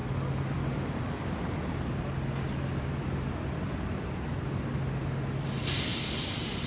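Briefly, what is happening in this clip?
Steady low hum and rumble of the Carnival Mardi Gras cruise ship's machinery while docking.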